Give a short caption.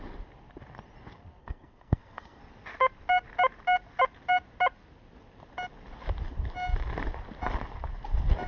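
Metal detector beeping on a target.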